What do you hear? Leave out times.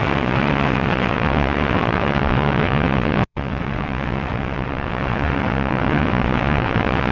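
Steady rushing noise of wind and open water.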